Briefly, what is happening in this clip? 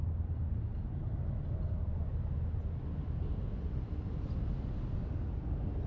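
Steady low wind noise on the microphone of a camera riding a bicycle, with city street traffic alongside.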